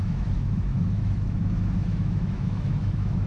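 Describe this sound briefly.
Sportfishing boat's engines running with a steady low rumble, under rushing, churning water and wind buffeting the microphone.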